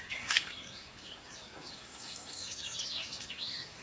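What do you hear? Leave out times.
Wild birds singing in woodland, with three bouts of rapid high trilled chirps, each ending in a rising note, over a faint steady outdoor background. A few sharp clicks stand out in between.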